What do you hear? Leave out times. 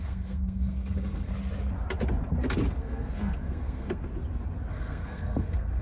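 Rolled clothes being packed into an overhead cabinet in a camper van.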